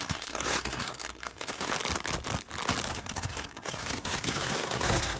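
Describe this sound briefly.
Crinkling of clear plastic bags, an outer bag holding bundled zip-lock bags of diamond-painting drills, being handled. It is loud and crackly.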